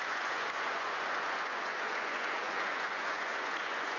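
A crowd applauding, a dense, steady clapping that starts just as the announcement before it ends.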